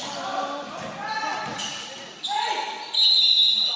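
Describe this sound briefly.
A basketball bouncing on a gym's hardwood floor during play, with players and spectators shouting, all echoing in the gym.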